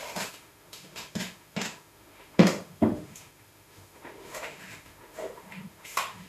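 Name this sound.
pouring water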